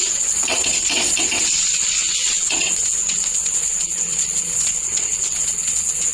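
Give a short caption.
Dosa batter sizzling on a hot tawa while a ladle scrapes and taps against the pan, spreading fresh adai batter.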